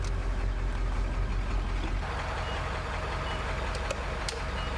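Truck engine running, heard from inside the cab as a low rumble. About two seconds in it gives way to a thinner engine idle at a fuel pump, with a couple of sharp clicks.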